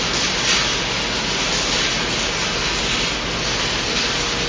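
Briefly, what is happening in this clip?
Thunderstorm rain beating on a wooden nest box.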